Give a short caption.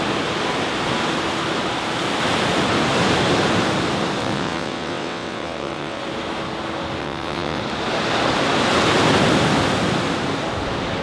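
Lake Michigan waves washing in over a rocky shoreline.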